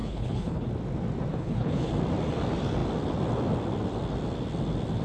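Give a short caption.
Steady wind noise rumbling on the microphone of a camera riding on a road bike at around 25 km/h.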